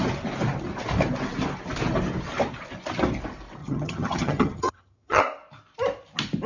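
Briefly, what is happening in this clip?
A dog barking at its own reflection in a mirror.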